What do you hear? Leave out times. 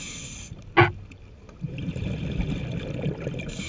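Scuba diver breathing through an open-circuit regulator.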